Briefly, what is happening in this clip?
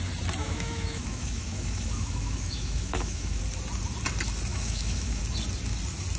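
Wood charcoal smouldering in a clay bucket stove under grilling fish, giving a few scattered sharp pops over a steady low background rumble.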